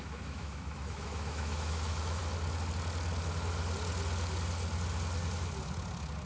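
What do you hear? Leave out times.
North American SNJ Texan's nine-cylinder Pratt & Whitney R-1340 Wasp radial engine idling as the trainer taxis.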